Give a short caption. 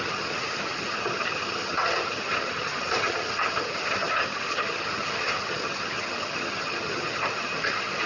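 Home video playing back through laptop speakers: a steady hiss with scattered faint knocks and clicks.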